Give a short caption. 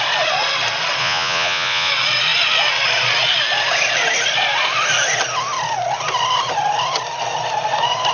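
Electric motor and gearbox of a miniature RC crawler truck whining, the pitch wavering up and down with the throttle as it crawls over gravel.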